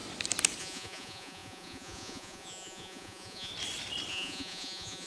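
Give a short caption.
Songbirds singing faintly.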